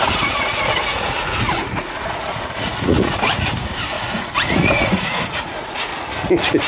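Children's electric ride-on toy motorbike running along paving stones: a faint wavering whine from its small motor over the rumble of its plastic wheels on the paving. A quick run of short knocks comes near the end.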